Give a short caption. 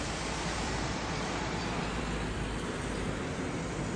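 Steady city traffic noise from passing cars.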